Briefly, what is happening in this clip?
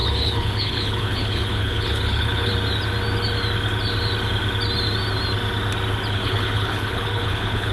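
After two clicks and a brief silence, a bird calls in a fast run of short repeated chirps that starts loud and fades away, over a steady low rumble.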